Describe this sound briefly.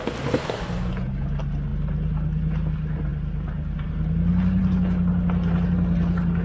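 Off-road SUV engine running at low speed, its revs rising and falling as it crawls over a rocky trail.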